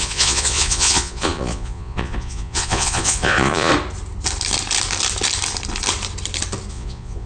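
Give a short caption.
Foil wrapper of a Classic Signatures hockey card pack crinkling and tearing as it is opened by hand.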